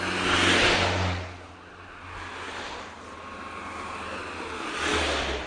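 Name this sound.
siren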